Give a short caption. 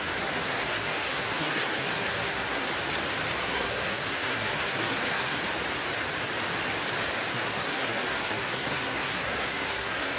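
Steady rush of fast-flowing river water from the Raven Fork.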